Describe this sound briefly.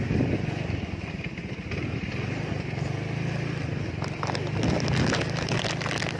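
Motorcycle engine running steadily at low speed over a broken dirt track.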